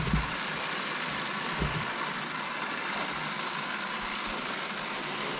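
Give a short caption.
Z scale model train running on its track.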